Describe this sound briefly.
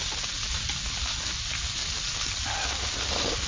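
Slices of meat sizzling on the grill plate of a camping barbecue grill.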